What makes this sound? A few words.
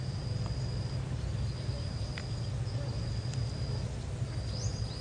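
insect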